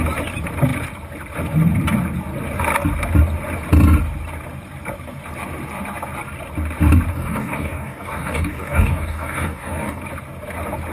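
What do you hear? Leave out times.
Sounds of a Thistle sailing dinghy under way: wind buffeting the microphone and water rushing along the wooden hull, broken by frequent knocks and thumps.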